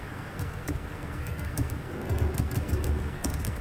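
Computer keyboard typing: a run of irregular key clicks as a command is typed, over a steady low background rumble.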